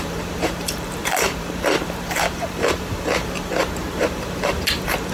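Raw carrot stick being bitten and chewed: a run of crisp crunches at about two a second, the loudest about a second in.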